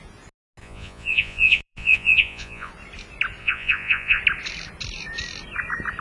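Songbirds chirping faintly: a few sharp chirps, then runs of quick repeated notes and a fast trill near the end.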